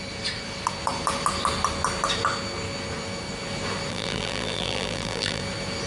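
Caged black-naped oriole giving a rapid run of about nine short, sharp notes, roughly six a second, starting about half a second in.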